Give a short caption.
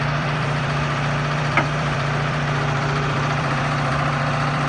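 Hy-Hoe 685B excavator's diesel engine idling steadily, with a few faint clicks.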